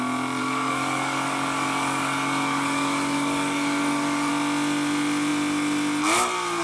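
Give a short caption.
Porsche GT4's flat-six engine running stationary and blipped by the throttle.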